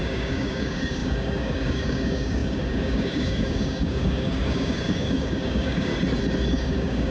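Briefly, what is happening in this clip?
Covered hopper cars of a freight train rolling past close by.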